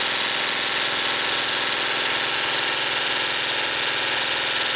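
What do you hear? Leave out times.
Airsoft rifle firing full-auto in one long, unbroken burst, fed by a motor-driven 1200-round drum magazine: a steady, fast buzzing rattle of very high cadence, with BBs striking a gelatin block.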